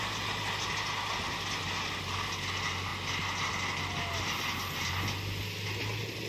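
Tipper truck's diesel engine running steadily with the dump body raised, over the rattle and rumble of a load of stones sliding out of the back of the body.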